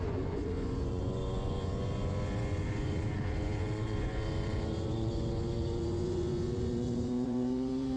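Yamaha YZ250 two-stroke single-cylinder motorcycle engine under way. Its note drops about half a second in, then the revs climb slowly and steadily as the bike pulls in one gear.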